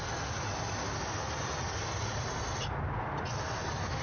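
Aerosol brake cleaner spraying in a long jet onto a drum brake backing plate, washing off brake dust and rust deposits; the spray stops for about half a second near three seconds in, then starts again.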